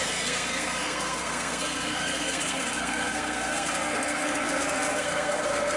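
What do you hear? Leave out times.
Walk-behind power reaper's small engine running steadily under load as the machine cuts standing paddy.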